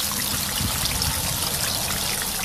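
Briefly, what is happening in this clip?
Water trickling and splashing steadily over rocks in a small garden waterfall.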